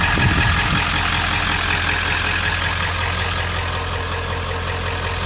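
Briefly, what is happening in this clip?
Ford 7.3L Power Stroke turbodiesel V8 idling steadily: a low, even hum with a fast, regular diesel clatter over it.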